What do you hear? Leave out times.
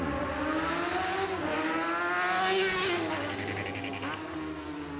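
Sport motorcycle engines revving and accelerating hard.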